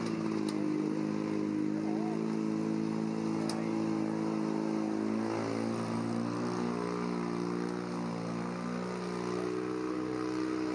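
Vintage car engine running hard at steady revs in a low gear as the car climbs a muddy hill toward the listener and passes close by.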